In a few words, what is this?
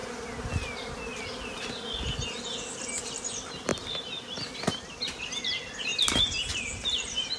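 insect and birds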